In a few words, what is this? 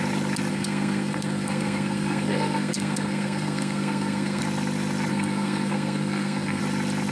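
hum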